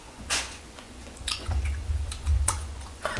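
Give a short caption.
Close-miked eating sounds: a person chewing food.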